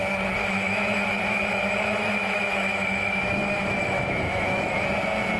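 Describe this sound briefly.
Walkera QR X350 quadcopter's electric motors and propellers heard from its onboard camera.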